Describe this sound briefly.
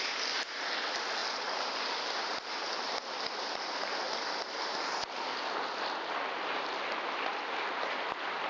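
Audience applause after an orchestral piece ends.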